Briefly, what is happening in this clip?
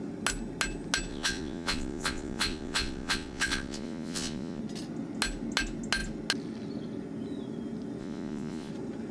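Farrier's hammer striking a steel horseshoe on the anvil, drawing up the shoe's clips so they stand taller to suit a wedge pad.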